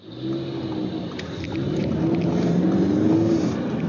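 Car engine running at idle, a steady low hum that fades in over the first half second, with its pitch wavering slightly and a few faint clicks.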